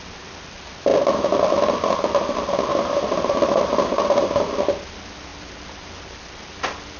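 Hookah water bubbling as smoke is drawn through the hose. It starts about half a second in, runs steadily for about four seconds and stops suddenly. One short click follows near the end.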